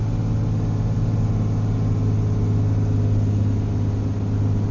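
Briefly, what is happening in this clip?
Marcopolo Senior Midi bus's diesel engine heard from inside the passenger cabin, pulling the bus along the road.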